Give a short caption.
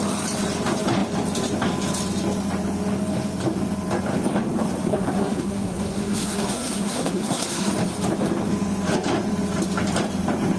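Hitachi Zaxis hydraulic excavator's diesel engine running steadily, with repeated irregular cracking and crunching as its pulverizer jaw works the concrete and brick rubble.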